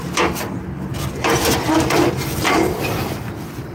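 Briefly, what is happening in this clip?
Scattered clicks, knocks and rubbing of a phone being handled and jostled close to the microphone.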